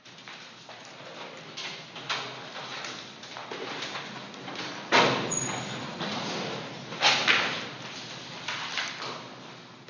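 A classroom emptying: irregular footsteps, knocks of chairs and desks, and rustling of papers and bags as students get up. Two louder knocks come about four and a half and seven seconds in, with a couple of brief high squeaks.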